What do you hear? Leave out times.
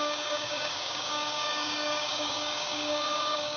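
CNC router spindle running steadily with a constant high whine while its bit carves relief patterns into a wooden door panel, over the hiss of the cut.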